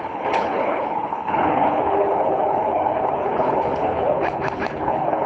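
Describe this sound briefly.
Airsoft rifle shots.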